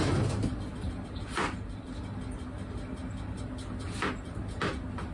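Kitchen knife knocking on a cutting board as potatoes are cut: three sharp, widely spaced knocks over a faint steady hum.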